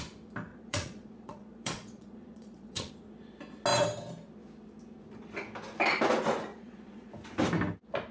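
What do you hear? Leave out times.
Kitchen utensils and dishes knocking and clattering on a countertop while fresh garlic cloves are handled.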